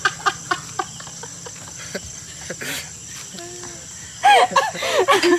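Laughter trailing off in the first second, then a louder burst of laughter about four and a half seconds in.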